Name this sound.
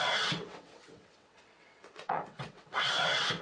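hand plane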